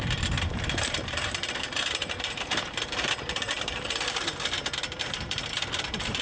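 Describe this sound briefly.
Steel-framed two-wheeled deer cart rattling continuously as it is pulled along a road shoulder, its metal frame clattering over the rough surface.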